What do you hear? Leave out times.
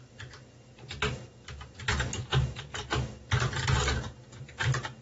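Keystrokes on a computer keyboard, typing a short command in irregular bursts of key presses.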